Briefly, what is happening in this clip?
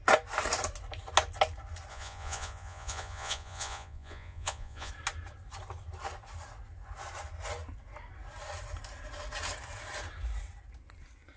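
Pocketknife blade cutting around the rim of a black plastic sump crock: irregular scraping strokes and clicks as the plastic is sawn through, over a low rumble.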